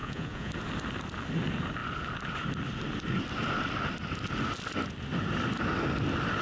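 Steady rush of wind on the camera's microphone and the hiss of riding through deep powder snow, with scattered ticks as snow sprays against the camera.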